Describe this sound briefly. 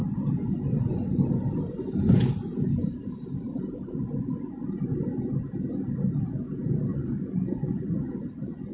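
Car driving on a highway, heard from inside the cabin.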